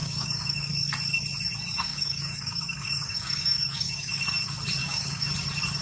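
Forest ambience: a steady, high-pitched insect drone with a low hum beneath it.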